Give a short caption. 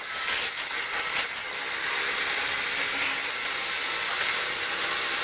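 Arçelik Mix Max electric hand mixer running steadily with a high-pitched motor whine, its beaters whipping eggs and sugar in a plastic bowl into a pale batter.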